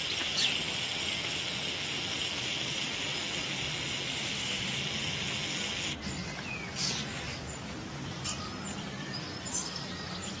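A flock of birds calling outdoors: a dense, continuous high chatter that cuts off abruptly about five and a half seconds in, followed by scattered short calls, over a steady low rumble.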